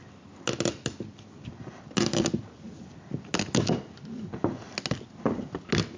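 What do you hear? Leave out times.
Rubber outer beltline weatherstrip from a Datsun Z car being pulled free of its metal retainer strip and handled on the bench.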